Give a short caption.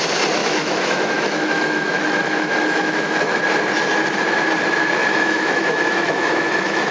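Running noise inside a Tokyu 8590-series subway motor car in a tunnel: a steady rumble of wheels on rail and traction equipment.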